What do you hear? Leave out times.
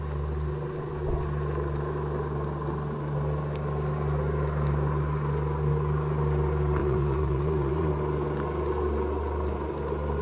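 Boat engine and propeller heard underwater.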